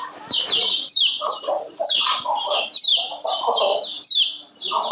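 Female yellow white-eye (kecial kuning) giving its 'ciak ciak' call: rapid runs of short, high, downward-sliding chirps, repeated again and again. This is the female call that keepers play to bring male kecial into breeding mood and get them singing. Lower-pitched calls come in between the runs.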